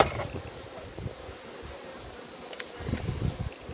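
Honeybees buzzing faintly and steadily around an open hive. Two sharp clicks, one just after the start and one near three seconds in, come from the wooden hive frames being handled.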